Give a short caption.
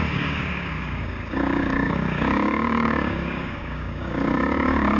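Dirt bike engine running hard along a trail, revving up and dropping back over and over as the throttle is worked, with scraping and clattering from the bike over the rough ground.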